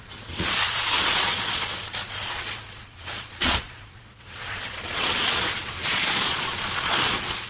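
Tissue-paper sewing pattern pieces and fabric rustling and crinkling as they are handled, with a single knock about three seconds in.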